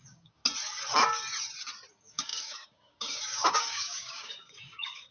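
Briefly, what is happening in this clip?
Metal spoon stirring and scraping in a steel karai of watery curry.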